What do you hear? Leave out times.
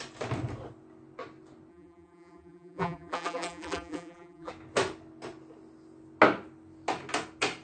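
Irregular clicks, taps and knocks of plastic casing and a screwdriver as a CNY portable embroidery machine is handled and taken apart, over a faint steady hum.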